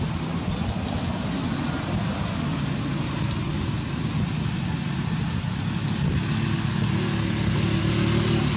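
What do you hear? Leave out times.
Steady low rumble of a motor-vehicle engine running, its pitch shifting now and then.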